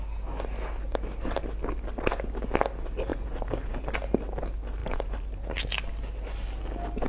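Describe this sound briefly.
Close-miked biting and chewing of crumb-topped cream puffs: many small, irregular crunches and crackles as the crisp topping breaks, over a steady low hum.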